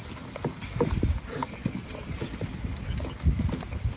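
A spatula stirring thick, foamy puffy paint (shaving cream mixed with school glue) in a plastic bowl, with irregular low knocks and bumps as the bowl shifts on the table; the loudest knocks come about a second in and again near the end.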